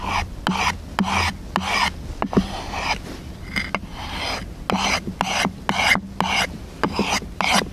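Steel knife blade stroked repeatedly across fine wet-dry sandpaper glued to a wooden board: a short scraping rasp about twice a second, each stroke starting with a sharp tick.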